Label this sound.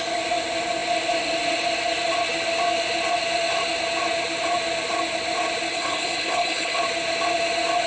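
CNC router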